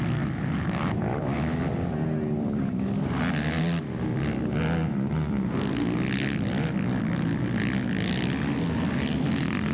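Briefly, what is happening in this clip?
Racing ATV quad engines running hard, several at once, with the engine note rising and falling as the riders work the throttle and shift.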